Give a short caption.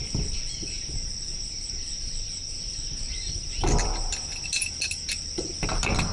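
Steady high-pitched chorus of insects, crickets by its sound. Scattered knocks and clatter of handling sound over it now and then.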